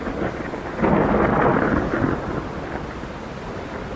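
A thunderclap over steady rain: the rumble swells about a quarter second in, breaks loudly at about a second, rolls on for a second or two and fades back into the rain.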